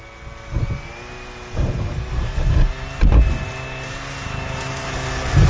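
Yamaha Viking II snowmobile's two-stroke engine running as the sled drives toward the microphone, growing steadily louder with its note rising a little. Several short low thumps break in, the loudest about three seconds in.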